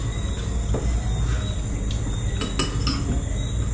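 Insects chirping steadily in the background, a high pulsing trill. A couple of light clinks of a metal spoon against a soup bowl come about two and a half seconds in.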